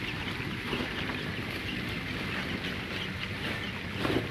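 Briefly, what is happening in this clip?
Chickens clucking and calling in the background, many short high calls throughout.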